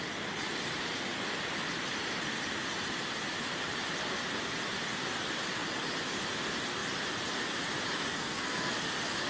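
Floodwater rushing through a river headworks: a loud, steady rush of muddy river water in spate.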